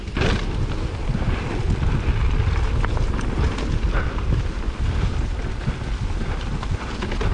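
A Cannondale Moterra LT2 mountain bike descending a rough dirt trail: the tyres and bike give a dense, rough rumble with a few sharp knocks over bumps, under wind buffeting the microphone.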